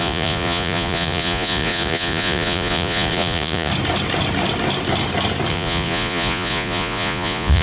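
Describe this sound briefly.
Homemade magnet crankshaft machine driven by a small 24 V electric motor running steadily, its spinning shaft and flywheels making a fast regular clicking over a steady hum.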